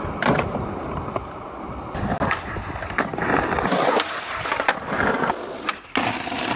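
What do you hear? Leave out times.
Skateboard wheels rolling over stone paving and tiles, broken by the sharp clacks of tail pops and board landings.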